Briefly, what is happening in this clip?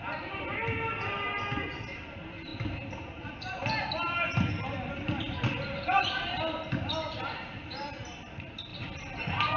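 Basketball being dribbled on a hardwood gym floor, repeated thumps under voices of players and spectators echoing in a large gymnasium.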